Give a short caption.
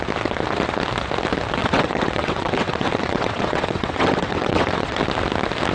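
Rain pattering on tent fabric: a dense, steady spatter of drops.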